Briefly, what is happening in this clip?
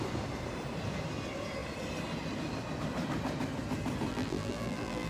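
Norfolk Southern double-stack intermodal freight train rolling past at close range: a steady, loud rumble of container cars running on the rails.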